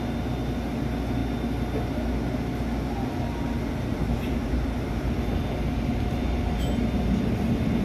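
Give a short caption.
Interior sound of a SEPTA Route 101 trolley pulling away from a stop and running along the track: a steady rumble of motors and wheels on rail with a faint steady whine.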